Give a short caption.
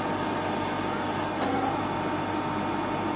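INDEX G200 CNC lathe running a machining cycle: steady whirring of spindles and drives.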